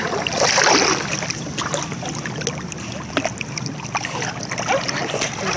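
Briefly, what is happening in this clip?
River water sloshing and splashing as a dog paddles close by.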